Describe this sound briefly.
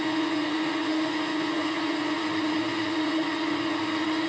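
Electric stand mixer running at a steady pitch, its beaters whipping egg whites and sugar into meringue.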